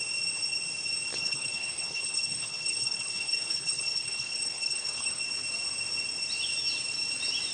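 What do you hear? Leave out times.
Steady, unbroken high-pitched insect drone over outdoor background hiss.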